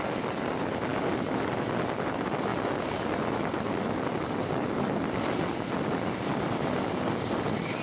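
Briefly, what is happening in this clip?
Ford Sierra RS Cosworth race car's turbocharged four-cylinder engine running under load at speed, heard from inside the stripped cabin together with wind and road noise.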